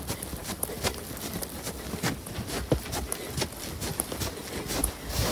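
Footsteps in snow climbing snow-covered wooden steps and crossing onto a porch: irregular soft steps and knocks.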